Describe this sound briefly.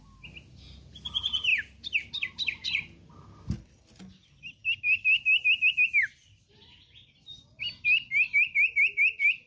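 Common iora singing in bursts.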